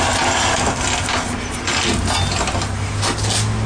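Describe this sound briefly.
Mini lathe carriage being cranked along the bed by its rack-and-pinion handwheel: irregular metallic clicks and light rattling from the gear and slides, over a low steady hum.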